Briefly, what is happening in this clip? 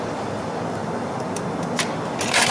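A black squirrel's claws on vinyl siding and a window frame as it scrambles and leaps: a few short scratches and clicks.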